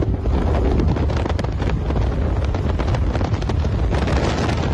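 A car engine running hard at full throttle during a street race, with wind rushing on the microphone and a fast run of sharp cracks and pops through most of the stretch.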